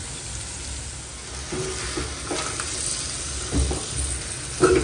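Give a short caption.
Chopped cabbage being stirred into soaked chana dal frying in oil in a hot kadai: a steady sizzle.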